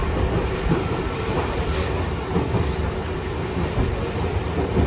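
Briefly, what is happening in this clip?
Tobu 10000-series electric commuter train running at speed, heard from inside a passenger car: a steady low rumble of the running gear with a few short thumps.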